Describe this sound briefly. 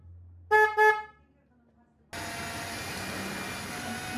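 Screaming Banshee mini electric horn on a Sur Ron electric dirt bike being tested: about six short honks in three quick bursts, one steady fairly low pitch.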